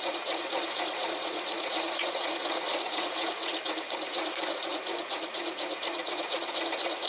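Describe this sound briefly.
CNC milling machine's spindle driving a spiral end mill through veneered particleboard: a steady whir with a constant hum and a fine crackle of cutting.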